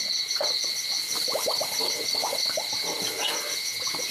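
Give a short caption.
Crickets chirping in a steady, rapidly pulsing chorus, with a few faint short squeaks scattered through it.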